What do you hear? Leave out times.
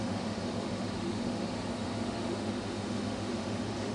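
Steady low hum with an even hiss: room tone, with no distinct events.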